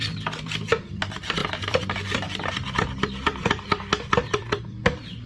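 Hand tools scraping, rasping and knocking on wood while a trap is being made: a quick, irregular run of scraping strokes and sharp clicks, with the loudest knock near the end.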